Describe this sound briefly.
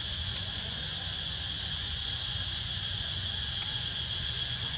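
Steady high-pitched insect chorus droning without a break.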